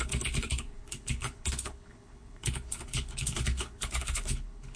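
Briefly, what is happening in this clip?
Typing on a computer keyboard: quick runs of keystrokes with short pauses between them.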